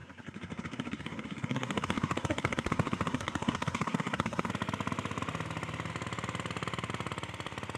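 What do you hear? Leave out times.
Mahindra Yuvraj 215 NXT mini tractor's single-cylinder diesel engine chugging with a fast, even knock while it pulls a loaded trailer through soft ploughed soil.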